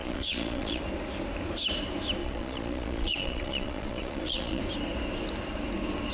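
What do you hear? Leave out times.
A small bird chirping repeatedly.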